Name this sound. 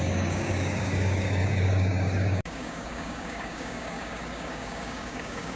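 tractor engine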